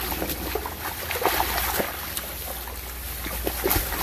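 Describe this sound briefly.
Water splashing and sloshing in a shallow muddy puddle as a person flops and scrambles about in it, with scattered short splashes.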